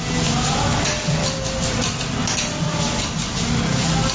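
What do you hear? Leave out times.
Metal spatulas clacking and scraping against a steel teppanyaki griddle as rice is chopped and turned, many quick irregular knocks, with food sizzling on the hot plate underneath.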